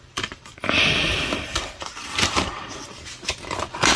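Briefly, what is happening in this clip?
Plastic DVD and Blu-ray cases and discs being handled: irregular sharp clicks and knocks as cases are opened, closed and set down.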